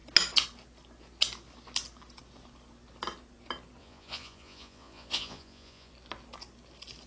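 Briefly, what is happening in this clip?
Close-miked chewing and wet mouth sounds of someone eating fried beef and rice, in short irregular smacks and clicks. Chopsticks tap against the dishes now and then.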